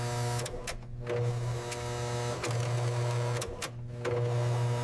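Electric motor of a paper tensile tester whirring in repeated pulses of about a second each as its grips pull a paper strip, with short clicks in the breaks between pulses.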